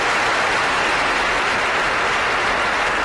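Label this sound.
audience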